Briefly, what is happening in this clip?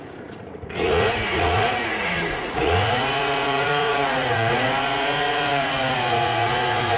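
Gas chainsaw cutting into a large conifer trunk at full throttle, its pitch dipping and recovering as the chain bogs in the cut.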